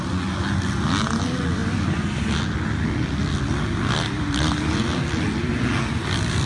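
Several motocross dirt bikes racing together, their engines revving up and falling back in overlapping rising and falling pitches as they take the jumps.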